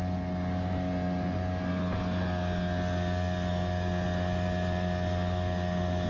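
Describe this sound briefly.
Hangkai 6 hp two-stroke outboard motor running under way at speed, a loud steady drone that holds its pitch.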